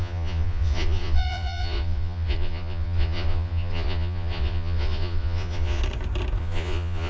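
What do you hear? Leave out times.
Low rumble and clatter of a waiting bus with its engine running.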